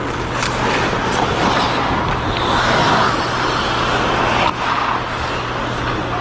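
Ice skates gliding and scraping over the rink, picked up by a skater's camera, over the steady hum of a large arena. A single sharp knock nearly four and a half seconds in.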